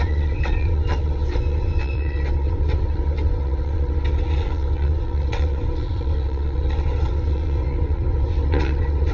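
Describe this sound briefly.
Excavator diesel engine running steadily under work, with scattered clicks and knocks throughout and a few brief high squeaks.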